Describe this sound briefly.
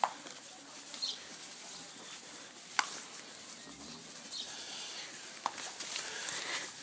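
A small terrier snapping at scattered grass seed.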